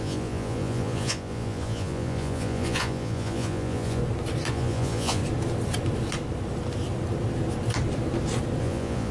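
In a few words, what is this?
playing cards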